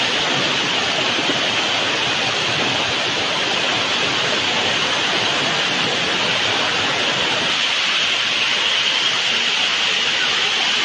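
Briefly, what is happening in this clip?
Waterfall and the rocky stream below it, a steady rushing of falling water that holds level throughout.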